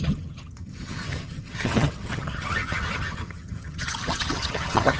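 Icy river water sloshing, with scattered short swishes and rustles, and a denser hiss of moving water from about three and a half seconds in.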